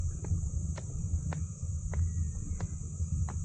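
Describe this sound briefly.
Steady high-pitched insect chorus.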